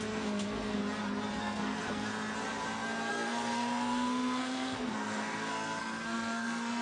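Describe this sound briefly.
Race car engine at full racing effort, heard from inside the cockpit.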